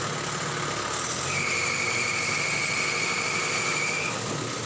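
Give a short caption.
Tractor engine running.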